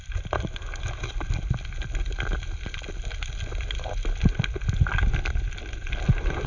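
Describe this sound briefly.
Muffled underwater sound of a diver swimming: water rushing and bubbling in uneven surges against the camera housing.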